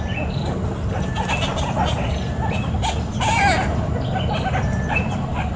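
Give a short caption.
Birds calling around nests in a mangrove colony: many short chirps and squawks, some sparse and some overlapping.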